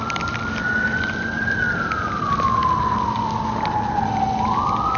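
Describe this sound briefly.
Emergency vehicle siren in a slow wail.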